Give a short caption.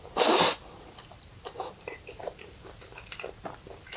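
Close-miked eating of jjapaghetti noodles.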